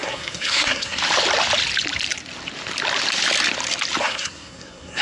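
Boots wading through shallow water, splashing and sloshing in several uneven bursts of steps. Near the end, a short, loud drawn-out "aaaah" from a person's voice.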